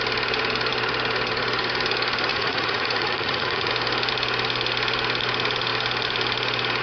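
Film projector running: a steady mechanical whir with a fast, even clatter and a constant low hum.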